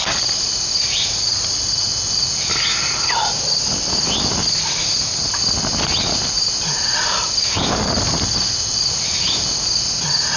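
A steady high insect chorus in the woods, with short chirps over it, while dry leaf tinder is handled and lit in a stone fire ring: soft rustling, and a louder rush of noise about seven and a half seconds in.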